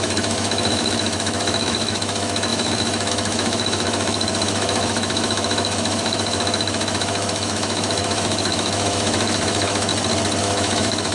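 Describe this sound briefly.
Myford ML7 lathe running steadily while milling a slot in a component clamped to an angle plate on the cross-slide, the saddle advanced in small cuts; a constant machine sound with a thin high whine over it.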